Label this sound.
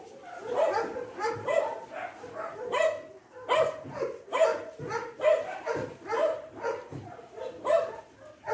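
dog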